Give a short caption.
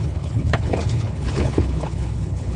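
Heavy truck's diesel engine running with a steady low rumble, with scattered light rattles and knocks.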